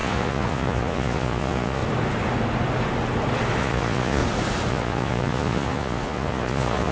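Turbulent whitewater rushing below a dam spillway: a steady, even roar of churning water, with a steady low hum underneath.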